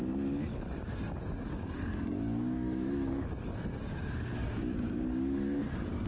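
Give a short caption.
Husqvarna dirt bike engine heard from on board, revving up in repeated surges and dropping back between them as the throttle is worked, over steady engine and wind noise.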